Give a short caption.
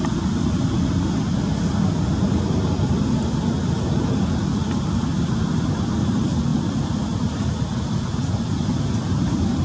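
Steady low rumbling background noise that grows slightly louder as it goes on, with a few faint ticks.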